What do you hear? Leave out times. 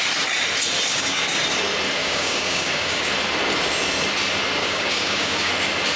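Electric arc welding of door handles.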